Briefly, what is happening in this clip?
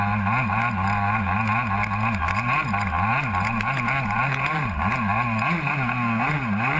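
Honda CR125's two-stroke single-cylinder engine running under a rider on a dirt trail.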